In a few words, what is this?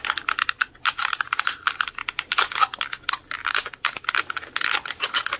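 pressed powder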